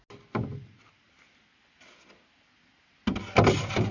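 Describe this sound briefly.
Bamboo being handled and worked.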